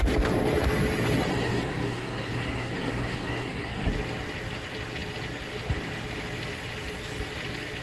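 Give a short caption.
VHS cassette pushed into a Panasonic VCR.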